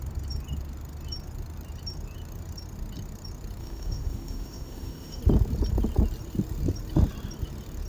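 Bicycle riding along a paved path: a steady low rumble of wind and tyres, with a faint high tick repeating about one and a half times a second. A cluster of sharp knocks and rattles comes a little past halfway as the bike goes over rough spots in the pavement.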